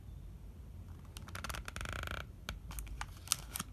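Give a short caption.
Handling of a compact plastic camera speedlight.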